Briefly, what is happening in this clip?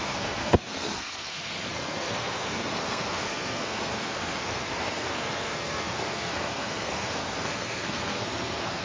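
A small mountain creek rushing and splashing over rocks, a steady loud wash of whitewater.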